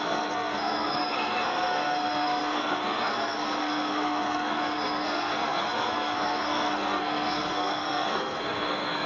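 Steady factory machinery noise: a continuous whirring with a constant hum and a high-pitched whine.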